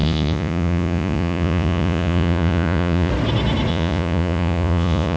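Ford Everest TDI 4x4 under way, a steady low engine and drive rumble. Three short, high, rapidly pulsed chirps sound over it: one near the start, one about three and a half seconds in and a fainter one just after.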